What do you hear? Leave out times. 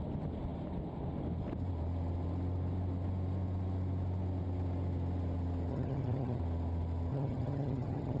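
1954 Dodge M37 Power Wagon's flathead inline-six engine running under load as the truck drives along at steady speed, heard from inside the open-sided cab as a loud, steady low hum.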